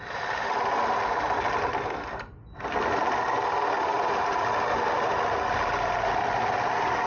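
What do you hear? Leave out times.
Reciprocating saw cutting through an aluminium ladder-rack upright.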